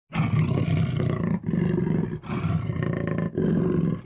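Big cat roaring, a series of deep, rough roars starting just after the beginning, each about a second long with short gaps between them.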